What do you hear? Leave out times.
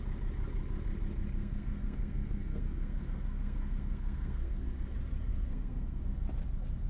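Jeep Grand Cherokee WJ's 2.7 CRD five-cylinder turbo-diesel running steadily on the move, heard from inside the cabin. The engine is on a test drive with freshly fitted 3D-printed injector seals.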